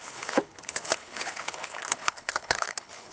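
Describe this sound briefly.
Bubble wrap and plastic sheeting crinkling and rustling as they are handled.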